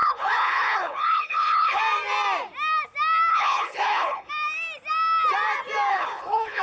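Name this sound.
children chanting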